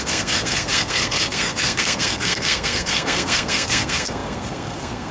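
150-grit sandpaper cupped in the palm and rubbed back and forth over the steel ball end of an Estwing ball peen hammer head: a quick, even rasping of about four to five strokes a second that stops about four seconds in.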